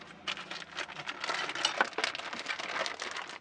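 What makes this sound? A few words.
tool handling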